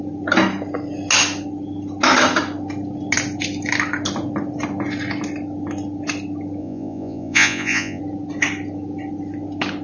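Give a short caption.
Egg soup heating in a steel pot on a gas burner: irregular small clicks and pops over a steady low hum.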